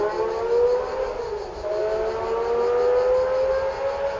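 Ferrari 312 B2's 3.0-litre naturally aspirated flat-12 revving high under acceleration. Its pitch climbs, drops about a second in as it shifts up, then climbs again to another upshift near the end.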